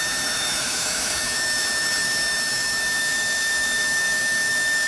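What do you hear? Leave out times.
Fighter jet turbofan engine running on a test stand with a steady high whine.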